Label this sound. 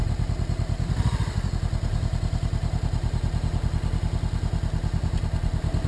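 motorcycle engine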